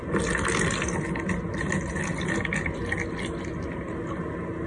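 Half a cup of water poured from a small plastic measuring cup into a plastic mixing bowl of clear glue, splashing and trickling for about two and a half seconds before tapering off.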